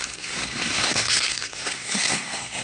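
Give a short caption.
Plastic bubble wrap crinkling and rustling as hands pull it apart to unwrap a package.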